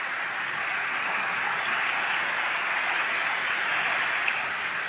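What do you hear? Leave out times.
Small sea waves lapping on the shore.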